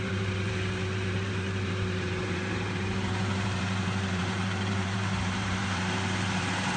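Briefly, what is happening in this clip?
Stump grinder's engine running steadily and loud, with its drone wavering briefly a few times as it works on a tree stump.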